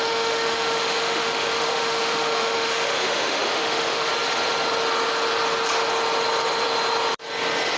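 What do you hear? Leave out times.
Canister vacuum cleaner running steadily: a constant loud rush of motor and suction with a steady hum.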